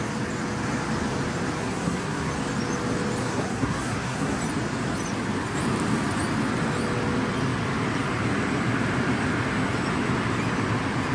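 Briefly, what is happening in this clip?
Flexographic printing press running: a steady mechanical whir from its turning rollers, with a faint steady hum that fades in and out.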